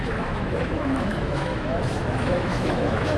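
Indistinct chatter of many voices, with a few light, sharp clicks of table tennis balls.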